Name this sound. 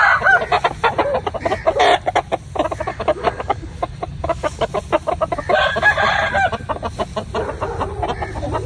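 rooster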